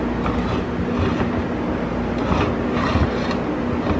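A steady low background hum with a faint held tone, such as a fan or household appliance makes.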